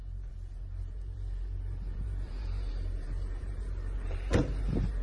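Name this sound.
car engine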